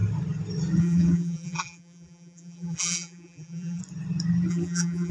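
A few light clinks and taps, like china or glass, the sharpest and loudest about three seconds in, over a low background hum.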